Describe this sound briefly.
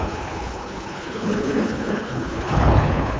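Go-kart running.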